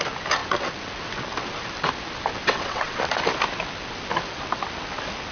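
Cardboard phone box being handled and opened by hand: scattered clicks, taps and light scrapes of the cardboard flaps, the sharpest click about one and a half seconds in.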